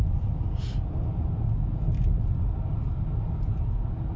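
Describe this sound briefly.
Car driving at highway speed, heard inside the cabin: a steady low rumble of tyre and engine noise, with a few faint ticks.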